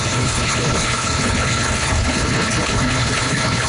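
Water from a salon shampoo-bowl hand sprayer running steadily over hair and into the basin, rinsing out hair lightener. A single brief click comes a little under three seconds in.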